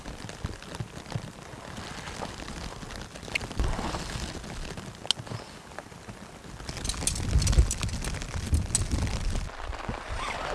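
Steady rain with a low buffeting rumble that swells from about seven seconds in, and scattered crinkly rustles of a rucksack being handled.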